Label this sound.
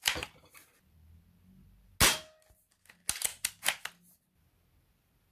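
air rifle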